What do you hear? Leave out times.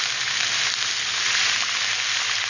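Lamb trotters stir-frying in a hot wok in caramelized sugar and cooking wine: a steady sizzle, with the metal spatula repeatedly scraping and turning the pieces.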